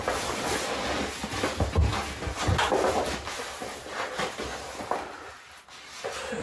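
Pasted lining paper rustling and crinkling as it is handled and pressed against the wall, with one louder knock about one and a half seconds in. The rustling dies down over the last couple of seconds.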